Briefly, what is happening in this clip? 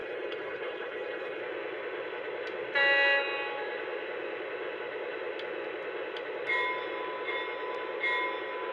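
Lionel O-gauge Canadian Pacific FT diesel locomotive running on its track, its RailSounds speaker playing a steady diesel engine rumble.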